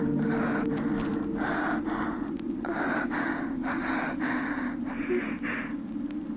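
A person breathing heavily in quick gasping breaths, about two a second. The tail of a held organ chord fades out at the start.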